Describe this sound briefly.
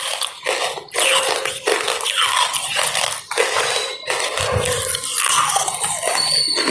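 Someone biting and chewing dry lumps of wood charcoal.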